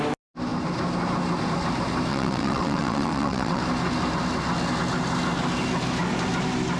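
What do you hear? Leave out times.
Pull-type New Holland forage harvester chopping sorghum-sudangrass.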